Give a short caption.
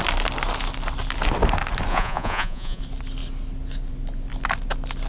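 Hands crushing and crumbling pieces of reformed gym chalk into powder: irregular soft crunches and crackles.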